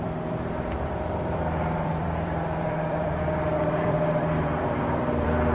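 Cessna 172S Skyhawk SP's four-cylinder Lycoming piston engine and propeller droning steadily as the plane flies toward the listener, growing gradually louder.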